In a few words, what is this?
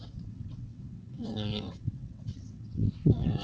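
camel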